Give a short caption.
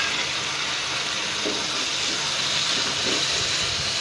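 Freshly added chopped tomatoes and onions sizzling in hot oil in a kadhai, a steady hiss. A steel spatula stirring them makes a few light clicks and scrapes.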